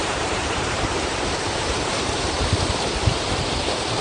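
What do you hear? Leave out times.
Steady low rush of heavy ocean surf and wind.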